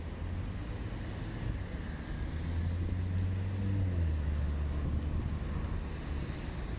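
Translohr STE6 rubber-tyred tram approaching, a steady low rumble with its motor whine gliding down in pitch about three and a half seconds in.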